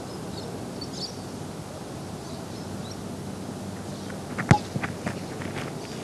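One sharp, loud thump of a boot kicking an Australian rules football in a set shot, about two-thirds of the way in. A few quick footsteps on grass lead up to it, and a few lighter steps follow.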